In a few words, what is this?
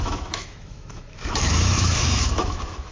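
motorcycle starter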